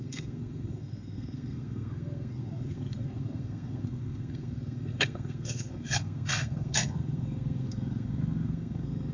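A boy eating small forest fruits: close chewing and mouth sounds, with a few sharp clicks about halfway through, over a steady low rumble.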